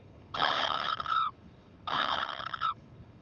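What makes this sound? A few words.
kingfisher chicks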